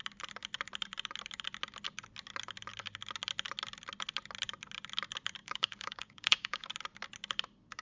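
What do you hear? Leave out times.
Continuous fast typing on a Kei R2 mechanical keyboard with a brass plate and brass weight, lubed Fierce Girl switches, GMK keycaps and no foam: a dense run of key clacks, broken by a few short pauses.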